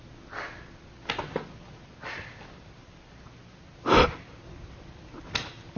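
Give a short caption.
A person's sharp breaths and sniffs.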